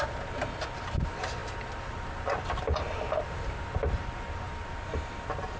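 Scattered knocks and clicks of wooden parts and tools being handled on a workbench, with one low thump about a second in and small clusters of taps later on.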